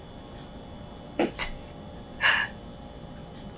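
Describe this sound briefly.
A crying woman's quiet, shaky breathing.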